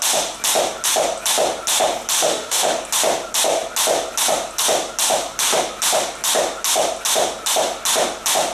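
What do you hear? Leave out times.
Jump rope skipping on a wooden floor.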